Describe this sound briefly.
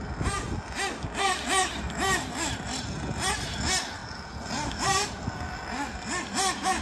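Kyosho Inferno NEO ST 3.0 nitro RC car's glow engine buzzing, its pitch swooping up and down again and again as the throttle is worked on and off.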